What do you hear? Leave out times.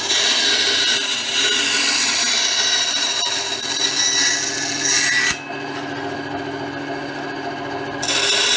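Ryobi benchtop band saw cutting sheet metal in four separate passes, each a loud, high-pitched hissing rasp. Between passes the saw's motor keeps running with a steady hum.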